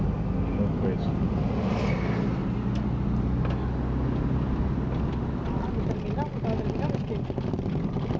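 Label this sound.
car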